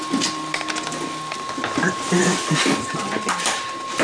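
Indistinct low voices and scattered light clicks and knocks from handling at an open refrigerator, over a steady high tone.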